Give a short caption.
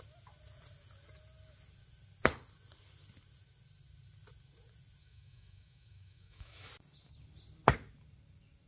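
About six sharp single knocks or chops at irregular intervals, over a steady high-pitched insect drone, with a few faint clucks between them.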